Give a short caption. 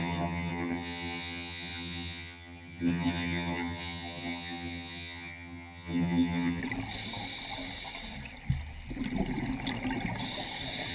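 Scuba diver breathing through a regulator underwater: a short hiss on each inhale.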